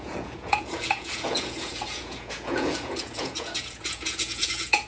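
Clinks and knocks of a glass popcorn popper bowl with a red plastic lid and base being handled and its lid fitted. A quick rattling runs through the middle.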